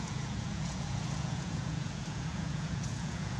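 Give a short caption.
Steady low rumble of outdoor background noise.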